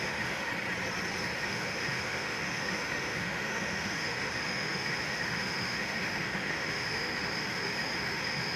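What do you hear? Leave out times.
Atlas 618 lathe running steadily while taking a light finishing cut, its carriage fed slowly along by a small electric motor turning the lead screw. A steady high-pitched whine sits over the even running noise.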